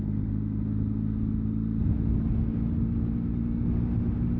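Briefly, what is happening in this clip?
Benelli TRK 502X parallel-twin motorcycle engine running at a steady cruise, with wind noise on the microphone.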